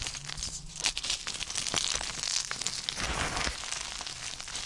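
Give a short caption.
Hands crushing and crumbling blocks of gym chalk in a tub of chalk powder: dry crackling and crunching, with sharp cracks as a block breaks apart, again and again.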